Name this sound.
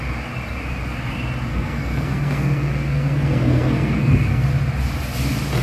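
cat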